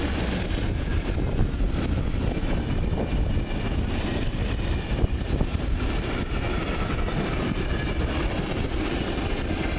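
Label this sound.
freight train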